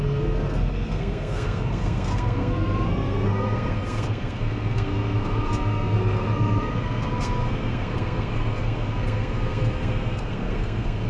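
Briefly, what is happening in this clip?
Fendt 724 Vario tractor's six-cylinder diesel engine running steadily under way.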